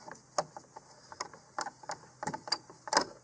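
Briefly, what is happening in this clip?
Hand tools working on an RV roof vent lid: a screwdriver turning a screw into the lid's metal hinge bar, with small clicks and knocks of tools against metal and plastic.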